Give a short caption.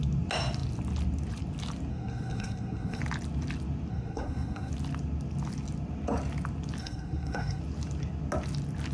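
Metal fork stirring a thick, wet mix of shredded chicken, creamy dressing and chopped walnuts in a ceramic bowl: soft squelching and scraping, broken by sharp clinks of the fork against the bowl.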